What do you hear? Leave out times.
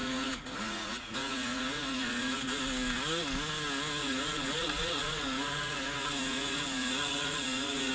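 Dirt bike engine running hard under throttle while climbing a steep cinder hill.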